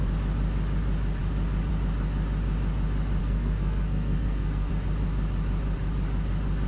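Steady low rumble and hum, heard through a phone's microphone.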